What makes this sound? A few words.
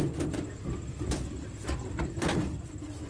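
metal panel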